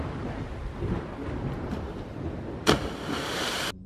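Steady wind and sea noise, then a sudden sharp splash about three seconds in as a cliff diver hits the water, followed by about a second of hissing spray that cuts off suddenly.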